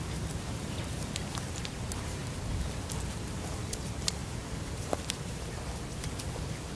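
A walking miniature pony's hooves and people's footsteps on dry ground litter: scattered faint crackles and ticks, a few sharper ones a little past the middle, over a low steady rumble.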